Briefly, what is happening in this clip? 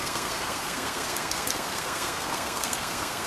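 Steady rain falling, a dense even hiss with scattered sharper drop ticks.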